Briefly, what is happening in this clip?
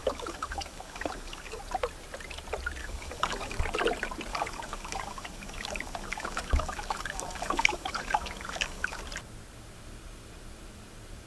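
Small waves lapping and trickling against a lake shore in quick, irregular little splashes.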